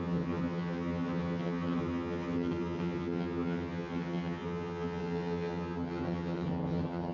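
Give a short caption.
Heard from inside the cockpit of a 602 Sportsman dirt modified at racing speed: its GM 602 crate V8 runs hard, the pitch climbing down each straight and dropping briefly as the driver lifts for the turns, several times over.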